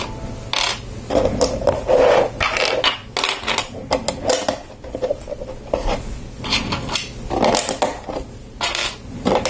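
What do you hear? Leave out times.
Plastic LEGO bricks clicking and clattering: pieces picked from a loose pile and snapped onto a studded baseplate, in irregular clicks throughout.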